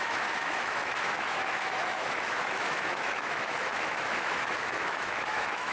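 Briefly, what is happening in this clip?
A large audience clapping and cheering to welcome a guest onto the stage.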